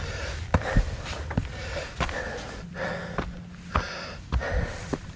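A person breathing hard in repeated puffs, with footsteps and small scuffs and knocks on rocky ground.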